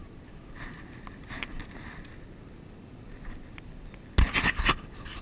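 Scuffs and scrapes of a person climbing and stepping on a gritty concrete floor, with a few faint knocks early on and a cluster of louder scrapes about four and a half seconds in.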